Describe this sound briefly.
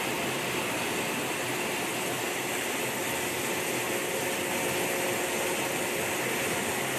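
Maize silage baler-wrapper machine running, a loud, steady mechanical noise with a few faint steady hums that does not let up.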